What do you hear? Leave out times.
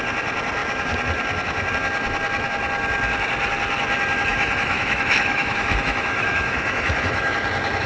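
HO scale model train running along its track, heard from a camera riding on the train: a steady whine from the locomotive's small electric motor and gearing, with irregular low knocks from the wheels on the rails.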